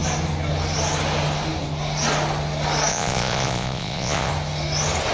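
Electric 1/12-scale RC pan car's brushless motor whining, rising in pitch again and again as it accelerates around the track. A steady low hum sits underneath.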